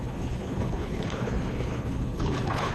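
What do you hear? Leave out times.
Cheap residential doorknob being forced and turned under stress, its latch and metal parts clicking and rattling now and then.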